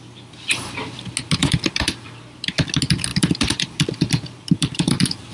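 Typing on a computer keyboard: quick runs of key clicks in a few bursts, starting about half a second in and stopping shortly before the end.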